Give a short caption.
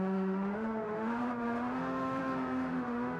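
Banger race car's engine heard from inside the cabin, pulling hard.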